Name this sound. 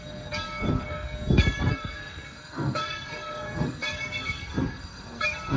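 locomotive bell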